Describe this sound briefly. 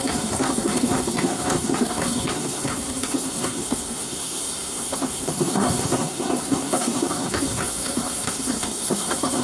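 Steam traction engine on the move.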